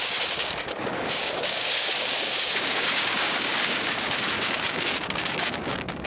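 Gale-force wind of 40–55 mph buffeting the microphone, a loud continuous rushing that gets gustier near the end, over heavy storm surf breaking on rocks.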